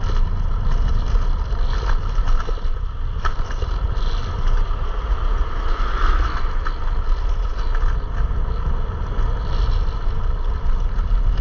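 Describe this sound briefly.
Electric scooter riding along: heavy, steady wind rumble on the microphone mixed with road noise, a faint steady whine and scattered small clicks and rattles over bumps.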